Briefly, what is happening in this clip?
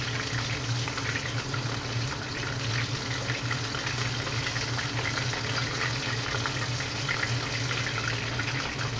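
Shrimp tempura sizzling and crackling in a pot of hot deep-frying oil, over a steady low hum.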